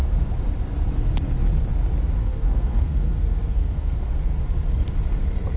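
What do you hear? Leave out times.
Car driving slowly through flood water, heard from inside the cabin: a steady low rumble of engine and tyres in the water.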